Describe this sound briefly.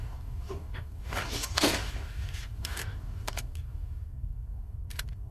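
Revolver being checked by hand.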